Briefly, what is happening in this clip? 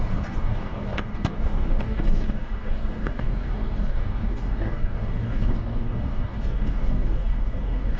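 Mercedes-Benz Citaro C2 Euro 6 city bus's diesel engine idling steadily while the bus stands at a stop, a constant low hum.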